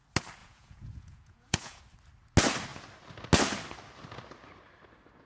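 Sharp firecracker bangs from a Funke Iskra Blitz Rums 100-shot salute battery. Two smaller cracks come first, then two loud reports about a second apart, each with a long echoing tail. Then the battery stops after only two of its shots.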